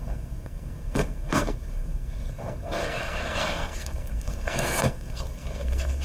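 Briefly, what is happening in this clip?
A knife slitting the seal stickers on a cardboard gadget box with two sharp snaps.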